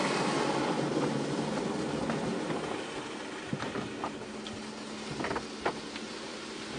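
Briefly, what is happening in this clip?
Automatic car wash heard from inside the car: water spray and brushes sweeping over the body and windscreen.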